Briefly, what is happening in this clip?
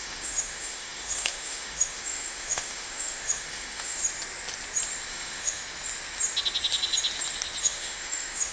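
Insects chirping: a steady run of short, high chirps.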